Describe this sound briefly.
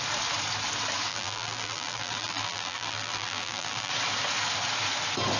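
Vegetables sizzling in oil in a frying pan as a wooden spoon stirs them, the spoon knocking against the pan now and then.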